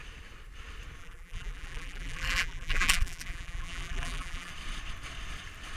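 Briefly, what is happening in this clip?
Skis scraping and hissing over packed snow on a downhill run, with wind rushing over the microphone.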